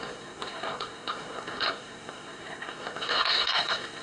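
Light plastic clicks and rattles from a Nerf Recon blaster being handled, scattered at first, then a denser cluster of clicks about three seconds in.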